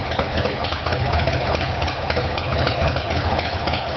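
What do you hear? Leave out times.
A 2008 Big Dog Ridgeback chopper's V-twin engine running through Hooker Troublemaker slash-cut exhaust pipes.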